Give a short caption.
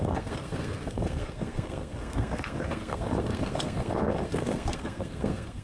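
Mountain bike riding fast down a dirt forest trail: wind buffeting the action camera's microphone, with the tyres rolling over dirt and roots and the bike knocking and rattling over the bumps.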